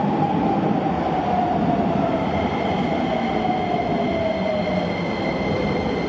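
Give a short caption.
Keisei 3000-series electric train pulling into an underground platform and slowing.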